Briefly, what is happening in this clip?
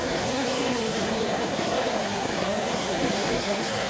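Steady low drone of the large container ship Ever Gentle's engines and machinery as its hull passes close by, under an even hiss.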